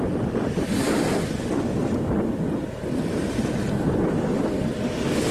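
Wind blowing across the microphone, a steady low rush that swells in gusts about half a second in and again near the end.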